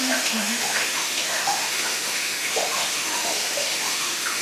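Shower water running steadily, spraying and splashing in a tiled shower.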